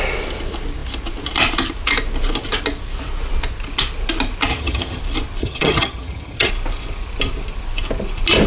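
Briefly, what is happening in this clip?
Irregular small metallic clicks and taps as a screwdriver and steel parts knock against an M14-type rifle's receiver while a small part is pried out.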